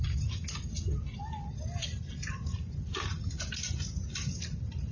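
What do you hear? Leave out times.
Two people eating grilled fish by hand: scattered small clicks and lip smacks of chewing and picking at the fish, over a low steady rumble.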